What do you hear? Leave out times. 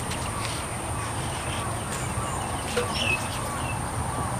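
Dishes and a metal pot being handled on a wooden table, with a few light clinks.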